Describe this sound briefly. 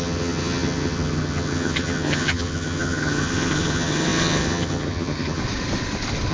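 Honda Transalp 600's V-twin engine running steadily under way on a dirt track, with scattered knocks from the rough surface.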